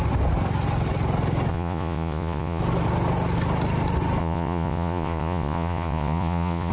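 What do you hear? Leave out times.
An engine running steadily at constant speed.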